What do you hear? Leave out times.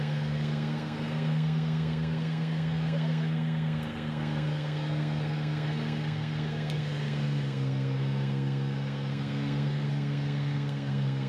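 Ford short-bed pickup's six-cylinder engine held at high, steady revs while the truck strains in deep mud.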